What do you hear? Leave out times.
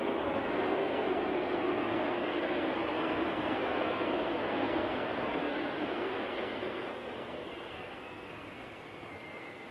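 Jet airliner passing.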